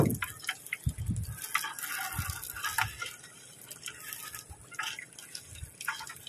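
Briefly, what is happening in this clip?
Wet fishing net being hauled by hand over the side of a boat, water dripping and splashing off it in irregular patters, with a few dull thumps.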